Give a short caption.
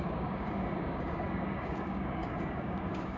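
Steady roar of a jet airliner's engines during its landing rollout.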